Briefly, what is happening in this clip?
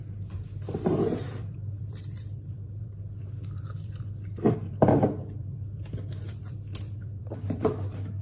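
Scissors snipping through crisp dried nori sheets, with scattered crackles and sharp clicks as the pieces and the scissors are handled on a wooden counter, over a steady low hum.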